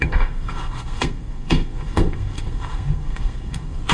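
Nokia Lumia 925 back cover snapping onto the phone's frame as it is pressed down, a series of sharp, faint clicks with the loudest near the end.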